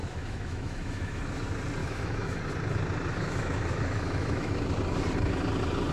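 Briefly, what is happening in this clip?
Tractor diesel engine running steadily at idle, with rustling and crunching close by.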